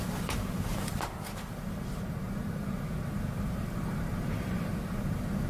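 A couple of sharp footsteps on a hard floor in the first second or so, stopping, then only a low steady hum of room tone.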